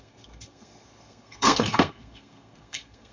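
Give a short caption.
Raw bacon strips starting to sizzle in a nonstick frying pan as it heats.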